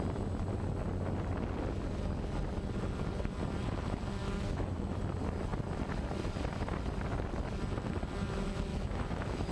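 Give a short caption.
Multirotor drone's motors and propellers running steadily, heard from the drone's own camera: a constant loud buzzing hum with a thin high whine.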